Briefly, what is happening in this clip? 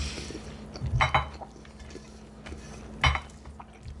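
A person chewing and biting into a bacon cheeseburger and fries close to the microphone: wet mouth sounds and small clicks.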